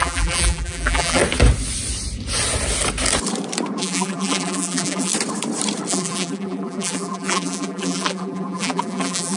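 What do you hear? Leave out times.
Paper rustling and crinkling in short crackly bursts as an envelope is handled and opened and sheets of paper are pulled out and leafed through.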